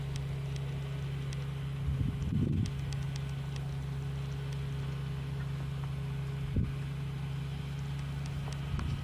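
Case IH Puma 210 tractor's six-cylinder diesel engine running steadily at a distance as it pulls a slurry tanker spreading digestate. A few low thumps break in, about three seconds apart.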